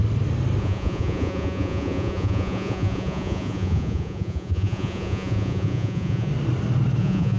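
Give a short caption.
A steady low rumble, like a motor vehicle engine running nearby.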